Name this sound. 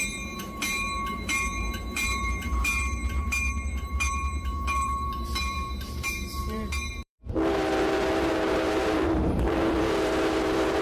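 train horn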